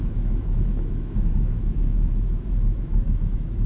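A car's steady low road rumble heard from inside the cabin while driving on a wet road in heavy rain.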